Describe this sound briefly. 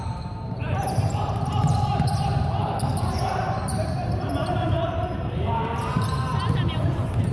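Basketball bouncing on a hardwood gym floor during play, with shouting voices of players and onlookers echoing through a large sports hall.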